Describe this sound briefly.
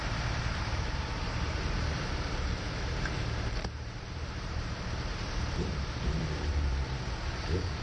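Engines running together in a ship's vehicle deck: a steady low rumble.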